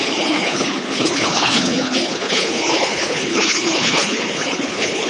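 Automatic can packaging line running: steady mechanical noise of conveyors, a rotary can-filling turntable and a weigher working together.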